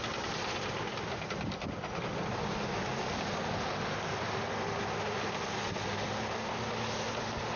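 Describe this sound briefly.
Liebherr R 926 crawler excavator's diesel engine running steadily under working load while its bucket digs through a pile of crushed recycling material and dumps it into a steel dump trailer, the rubble rattling and pouring.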